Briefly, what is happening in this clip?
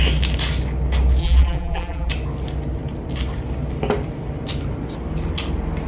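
Close-miked eating sounds: chewing and biting fried chicken with crispy skin, with wet smacking and many short clicks.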